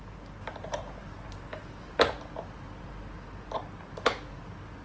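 Sharp, irregular clicks and knocks as the safety valve cap on a Eumax SJ6-4LG steam cleaner's stainless steel boiler is turned a little at a time by a towel-wrapped hand to release the remaining pressure. There are about seven clicks, the loudest about two and four seconds in.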